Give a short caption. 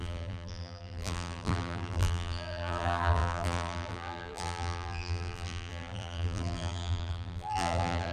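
Badminton play in an echoing gymnasium: racket strikes on shuttlecocks, many short high squeaks of court shoes on the wooden floor, and dull thuds of footfalls, with players' voices.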